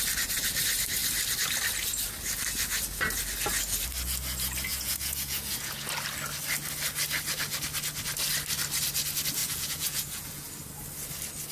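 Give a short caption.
Quick, rasping scrubbing and scraping strokes on the singed hide of a cow's head, cleaning it, with three sharp knocks along the way.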